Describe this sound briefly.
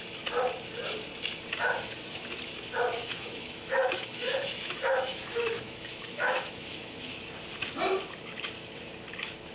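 A dog barking repeatedly: about a dozen short barks in loose runs with small gaps.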